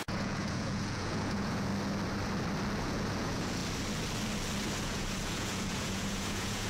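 Loud, steady rushing noise of water and machinery in a trout hatchery's indoor raceway room, with a low electric hum running under it like pumps or aerators. It starts abruptly about a quarter of a second in.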